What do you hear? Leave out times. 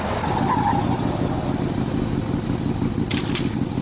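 Motor vehicle running in road traffic: engine rumble and road noise.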